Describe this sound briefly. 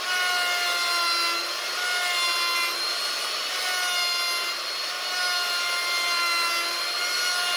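Electric router mounted upside down as a table router, running at full speed with a high whine while a plywood pulley disc is pressed by hand against its bearing-guided cove bit.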